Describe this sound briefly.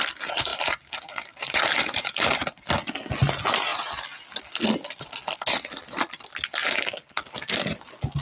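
Baseball trading card pack wrappers being torn open and crinkled by hand, in a run of sharp crackles with two brief pauses.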